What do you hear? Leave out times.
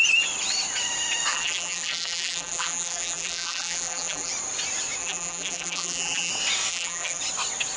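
Wild birds singing and calling.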